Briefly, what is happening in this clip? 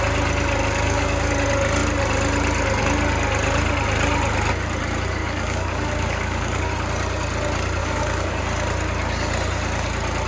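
Tractor's diesel engine running steadily, heard from the driver's seat, with a continuous low drone.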